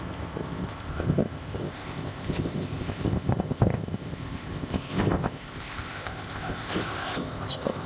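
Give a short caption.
Wind buffeting the microphone outdoors: a low rumble that keeps rising and falling over wet-weather street ambience.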